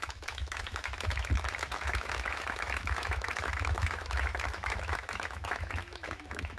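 A crowd of guests applauding: many hands clapping together. It starts at once, swells, and thins out near the end.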